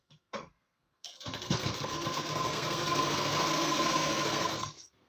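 Domestic sewing machine running steadily, stitching a folded fabric strip down on a blouse. It starts about a second in after a few brief ticks, runs for about three and a half seconds with a steady whine, and stops suddenly near the end.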